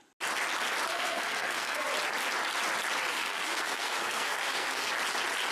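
Audience applauding: dense, steady clapping from a large crowd, starting abruptly about half a second in.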